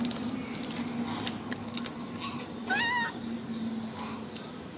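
Baby macaque giving one short cry that rises in pitch about three seconds in, and a brief lower call near the end. Light clicks and crackles from handling the snack wrapper, over a steady low hum.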